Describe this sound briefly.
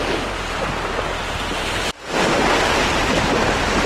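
Waves washing on a beach, a steady rushing wash that swells and eases, with some wind on the microphone.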